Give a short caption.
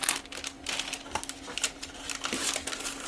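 Clear plastic bags holding plastic model-kit sprues crinkling as they are handled, in irregular clusters of crackles with short pauses between them.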